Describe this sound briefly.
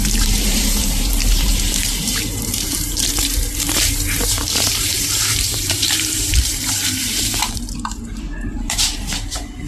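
Water spraying from a garden hose's pistol-grip spray nozzle onto plants and soil, a steady hiss and patter.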